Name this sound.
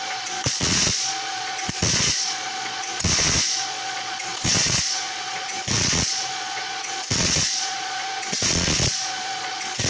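MIG welder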